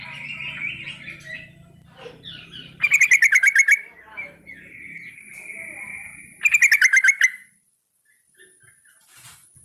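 Yellow-vented bulbul (trucukan) calling: two loud bursts of about nine quick chattering notes each, roughly three and a half seconds apart. This is the call used to lure other bulbuls into answering.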